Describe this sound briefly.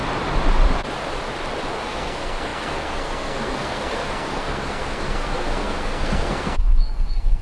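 Steady rushing of flowing river water, the Danube.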